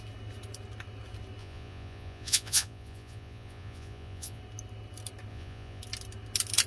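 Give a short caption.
Sharp clicks and small crackles from a 3D-printed plastic part being handled and flexed in the hand.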